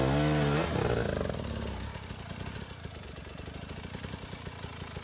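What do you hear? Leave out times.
Enduro dirt bike engine revving hard in repeated rising and falling bursts, with sharp knocks and clatter from rocks.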